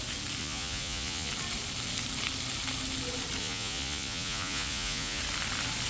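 Water jets of a plaza floor fountain spraying and splashing down onto wet paving, a steady hiss.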